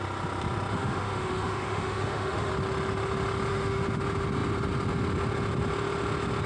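Wind rumbling on the microphone of a phone carried on a moving bicycle, with a steady hum of riding along a paved path.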